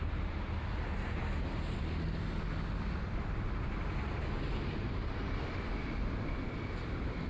Minzu E. Rd., Taipei City - walking on the Road
walking on the Road, Walking across the different streets, Environmental sounds, Traffic Sound, Motorcycle Sound, Pedestrian, Clammy cloudy, Binaural recordings, Zoom H4n+ Soundman OKM II